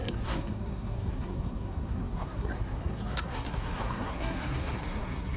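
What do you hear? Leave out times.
Steady rushing noise of wind and water at the shoreline, with a few faint clicks.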